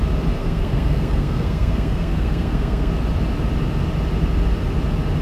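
Steady low room rumble with a faint constant hum, the background noise of the lecture room.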